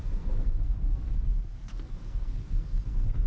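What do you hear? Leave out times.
Steady low rumble and hiss inside a Tesla electric car's cabin while it drives through heavy rain: tyres on a flooded road, with spray and rain on the body and the windshield wipers sweeping.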